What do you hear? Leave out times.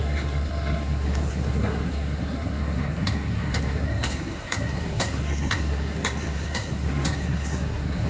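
A large engine idling with a steady low hum.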